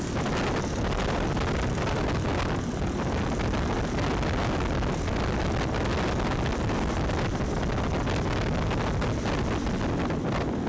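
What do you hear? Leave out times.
Loud, steady wind rushing over the microphone of a phone carried on a moving motorcycle, with the motorcycle's engine running underneath.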